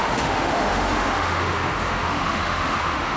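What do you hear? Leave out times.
Hot water gushing from the nozzle into a noodle bowl inside a Fuji Electric retro noodle vending machine.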